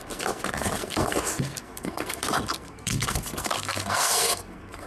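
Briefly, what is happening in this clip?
A corrugated cardboard case and the boxes inside it being handled by hand: a string of knocks, taps and rustles.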